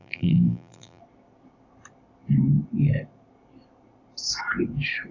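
A few faint, separate computer mouse clicks while a screenshot is set up with the Snipping Tool, between short stretches of quiet muttered speech.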